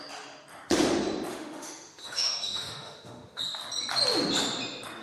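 Table tennis rally: the celluloid-type plastic ball clicking sharply off paddles and the table, several hits a second or so apart, each with a short high ring and echo in a large hall.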